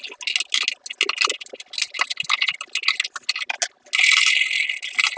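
Small irregular clicks and crinkles of vinyl stickers and their backing paper being handled and peeled. About four seconds in comes a denser scraping stretch as scissors cut the sticker sheet, and a short squeak comes right at the end.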